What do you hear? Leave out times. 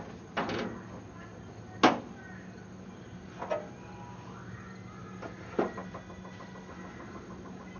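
Insects chirring in a steady high drone, while the hood of a step van is unlatched and raised: a few clicks and knocks.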